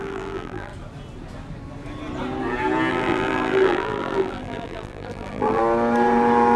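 Cattle mooing. There is a short low moo near the start, then two long moos; the last is the loudest and lasts about two seconds.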